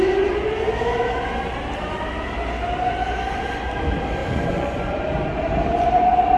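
Seoul Subway Line 5 electric train pulling away from the platform, its traction motor drive giving a whine that rises in pitch as the train picks up speed, stepping up more than once, over a low rumble of the moving cars.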